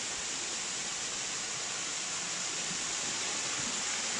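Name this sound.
waterfall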